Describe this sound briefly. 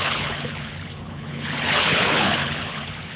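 Small freshwater waves on Lake Michigan lapping and washing onto the shore at the water's edge.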